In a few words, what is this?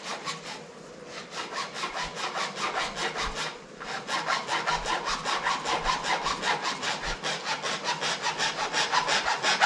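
hand saw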